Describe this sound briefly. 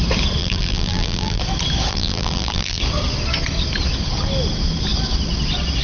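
Outdoor ambience by a pond: a steady low rumble on the microphone, a steady high-pitched drone, and a few faint bird chirps and small ticks.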